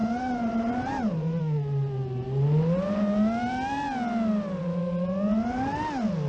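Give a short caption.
FPV quadcopter's brushless motors and propellers whining as heard from the onboard camera, the pitch rising and falling smoothly as the throttle changes.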